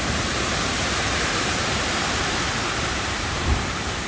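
Heavy rain and wind in a thunderstorm, a steady rushing hiss, with a short low thump about three and a half seconds in.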